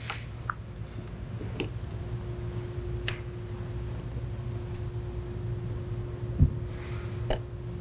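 Light handling noises of hands working picture-hanging wire on a metal picture frame: a few scattered soft clicks and ticks over a low steady hum, with a faint steady tone joining about one and a half seconds in.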